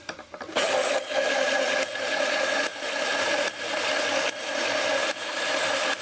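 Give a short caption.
Toy washing machine running.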